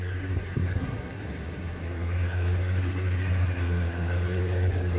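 1985 Chevy C10's 305 V8 idling steadily through its dual exhaust, growing louder about two seconds in.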